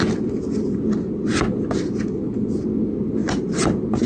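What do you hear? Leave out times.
Stiff board-game cards being flipped through by hand, each one slid off the front of the stack and tucked behind, giving irregular soft slides and snaps.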